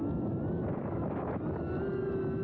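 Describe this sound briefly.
FPV quadcopter's brushless motors and propellers whining in flight, the pitch sweeping up and down with the throttle.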